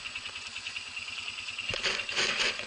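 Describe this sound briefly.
ATV engine slowing down.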